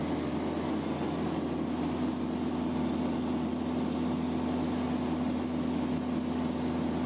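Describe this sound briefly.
Long-EZ's piston engine and pusher propeller droning steadily in flight, heard inside its cockpit.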